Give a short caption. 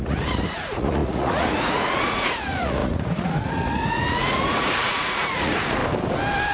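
ImpulseRC Reverb FPV quadcopter's brushless motors and propellers whining, the pitch sliding up and down as the throttle changes.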